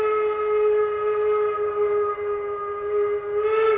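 Steam locomotive whistle blown in one long, steady blast as the engine approaches, swelling and rising slightly in pitch near the end.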